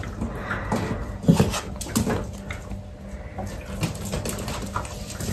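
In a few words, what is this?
puppy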